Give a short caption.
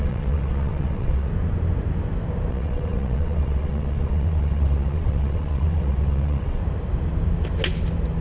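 Steady low rumble of distant traffic.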